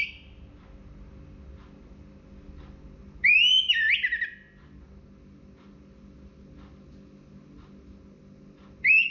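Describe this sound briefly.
Orange-headed thrush singing.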